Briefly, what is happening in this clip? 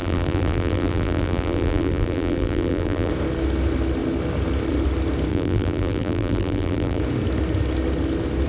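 Motorcycle engine running steadily at cruising speed, heard from the rider's own bike.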